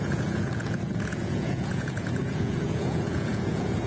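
Steady, loud rumble of busy road traffic: motorcycle and car engines on a crowded street, with a faint pulsing higher tone at times.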